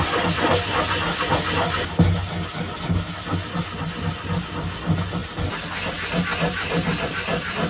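Fine-grit sandpaper on a small block rubbed rapidly back and forth over a filled patch in a Gibson J45's spruce top, a steady scrubbing that starts abruptly and grows louder again near the end; the filled repair is being sanded flush with the top.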